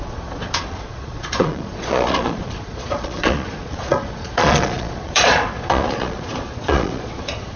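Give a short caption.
Hands working at a dryer's sheet-metal heating-element housing and its screws: scattered clicks, knocks and rubbing.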